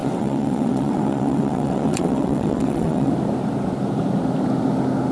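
A steady low motor drone with a few constant tones, never changing in pitch, and a single sharp click about two seconds in.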